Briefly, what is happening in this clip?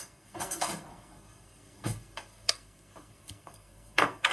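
Kitchen clatter while Turkish coffee is being made: a metal spoon clinking and knocking against the coffee pot and other utensils.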